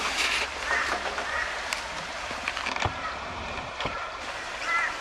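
Black swan giving short high-pitched bugling honks, a couple of times in the first half and again near the end, among sharp knocks and rustles, the loudest of them near the start.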